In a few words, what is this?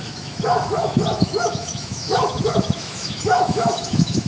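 animal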